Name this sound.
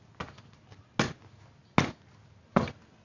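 footsteps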